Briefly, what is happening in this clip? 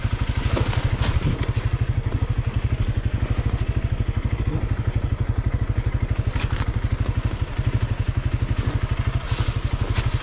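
Single-cylinder dual-sport motorcycle engine idling steadily, with scattered scrapes and knocks on top.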